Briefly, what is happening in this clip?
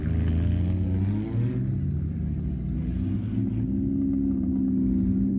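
Engines of battered wreck-race cars revving as they drive around the track, with the pitch rising and falling as they accelerate and ease off.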